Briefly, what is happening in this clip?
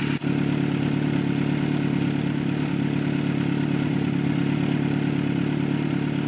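Kawasaki Z900's inline-four engine idling steadily through a Proformance aftermarket exhaust with a stainless steel link pipe, heard up close. The sound jumps abruptly several times where takes are spliced together.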